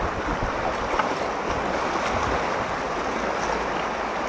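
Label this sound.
floodwater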